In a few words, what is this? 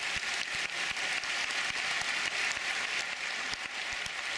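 audience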